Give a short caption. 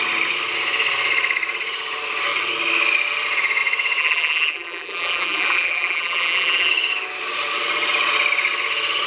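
A hand-held hole saw pressed over a small wooden ball spinning on a wood lathe, rasping it into a true sphere.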